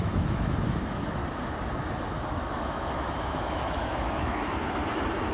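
A GWR Class 43 HST diesel power car passing close by, its engine running and its wheels rumbling on the rails as a steady, dense low rumble.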